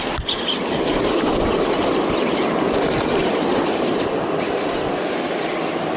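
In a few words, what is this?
river water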